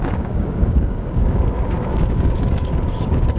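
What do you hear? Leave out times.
Wind rushing over a bike-mounted action camera's microphone as a road bike rides at speed: a loud, steady low rumble.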